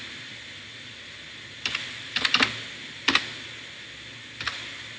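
Computer keyboard typing in short bursts of a few keystrokes, with pauses between. The bursts start about two seconds in.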